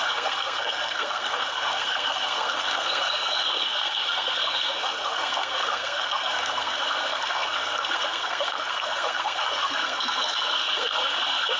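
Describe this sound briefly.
Yellowstone River flowing: a steady rush of running water.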